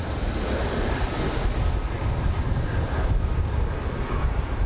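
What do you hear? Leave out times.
Boeing 757 airliner's jet engines on landing approach.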